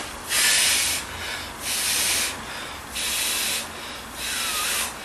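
A person blowing hard on a freshly welded steel exhaust pipe to cool it: five short breathy hisses of air, each about half a second, roughly one every second and a bit.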